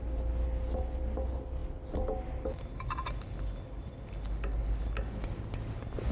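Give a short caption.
Scattered light metallic clicks and clinks of hand tools and metal parts as the robot's H-axis motor is unbolted and freed, over a steady low hum.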